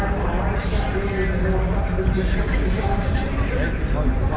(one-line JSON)
{"title": "Silverstone Circuit, Towcester, UK - british motorcycle grand prix ... 2021", "date": "2021-08-28 14:10:00", "description": "moto grand prix qualifying one ... wellington straight ... dpa 4060s to MixPre3 ...", "latitude": "52.08", "longitude": "-1.02", "altitude": "157", "timezone": "Europe/London"}